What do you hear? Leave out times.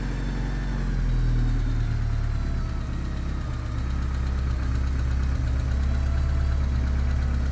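Porsche 944's water-cooled inline-four engine idling, just after its cam housing, timing and intake manifold were reassembled.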